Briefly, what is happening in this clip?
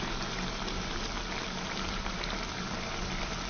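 Chicken chilli gravy simmering in a wok: a steady, soft bubbling with faint scattered pops.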